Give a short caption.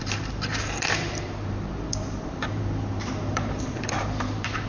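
Small clicks and taps of perforated construction-kit strips and small fittings being handled and fitted together by hand.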